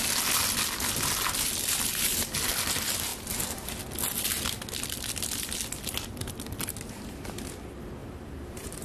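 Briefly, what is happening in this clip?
Clear plastic cereal bag being crinkled and crumpled in a hand.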